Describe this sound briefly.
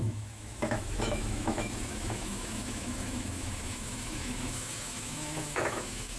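Shrimp sizzling in a frying pan with a steady hiss, while a utensil knocks and scrapes against the pan.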